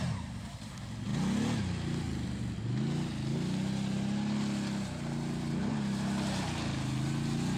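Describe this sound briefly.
ATV engine revving as the quad is ridden over snow and mud, its pitch climbing and falling several times with the throttle.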